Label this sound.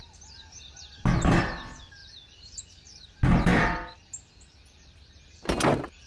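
small engine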